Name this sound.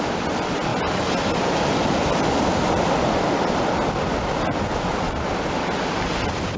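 ocean surf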